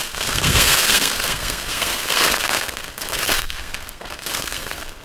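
Crackling, crunching noise with scattered sharp clicks, swelling and fading in waves.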